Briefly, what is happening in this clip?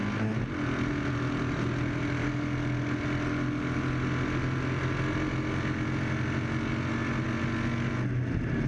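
Engine of a 2CV-class autocross car at racing speed, heard onboard from inside the cage: a loud, steady engine drone over the rush of wind and dirt.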